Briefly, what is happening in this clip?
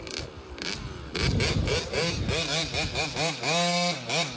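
KTM 50 dirt bike's small two-stroke single-cylinder engine revving as the bike is ridden around a dirt track.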